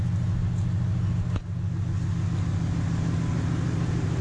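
Steady low drone of a running engine idling, with a brief drop in level about one and a half seconds in.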